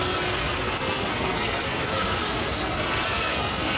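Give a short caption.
ThyssenKrupp Barracuda bucket wheel excavator at work, its bucket wheel turning and digging into an earth bank: a steady, loud machine noise with a constant high-pitched squeal over it.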